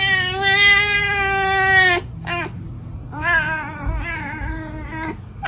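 A domestic cat yowling in long, drawn-out meows: one held until about one and a half seconds in, a short one just after, a longer wavering one, and another starting near the end.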